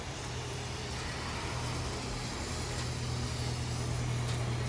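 Road traffic dominated by the steady low engine hum of a nearby double-decker bus, growing slightly louder over a few seconds.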